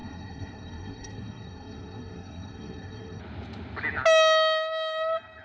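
SRT GEA-class GE diesel-electric locomotive idling with a steady low rumble, then, about four seconds in, one loud blast of its horn, a single steady note lasting just over a second before it cuts off.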